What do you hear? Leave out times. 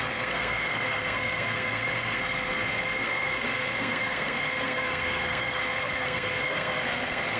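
Electric hand mixer running steadily with a high motor whine, its beaters whipping a creamed butter mixture in a glass bowl.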